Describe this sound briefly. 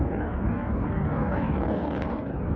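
Dassault Rafale fighter jet flying past with its twin Snecma M88 turbofans, a loud rushing jet noise.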